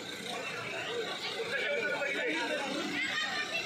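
Background chatter: several people's voices talking, not close to the microphone.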